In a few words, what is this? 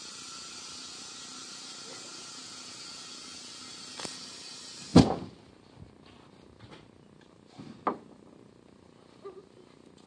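tire bead seating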